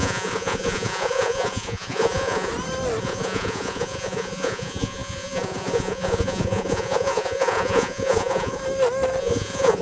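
Ego battery-electric lawn tool's motor whining under load, its pitch dipping and recovering again and again as it bogs in thick grass, over a hiss of cutting. Near the end the cutting hiss stops and the motor hum steadies and fades.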